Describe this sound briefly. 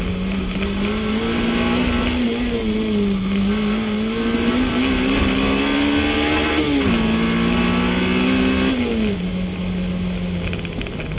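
Honda CRX's VTEC four-cylinder engine revving hard under load inside the car, its pitch climbing and dropping back at each gear change.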